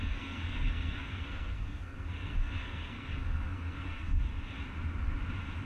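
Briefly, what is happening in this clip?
Skate wheels rolling steadily on asphalt, with wind buffeting the camera microphone as a low rumble.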